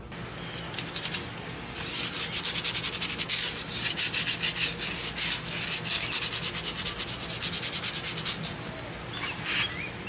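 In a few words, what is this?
scrubbing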